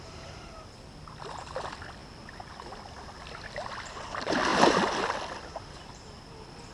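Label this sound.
fish splashing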